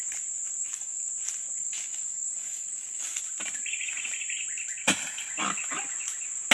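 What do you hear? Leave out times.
Oil palm being harvested with a long pole-mounted sickle: irregular sharp cutting knocks and the thumps of cut fronds and fruit dropping.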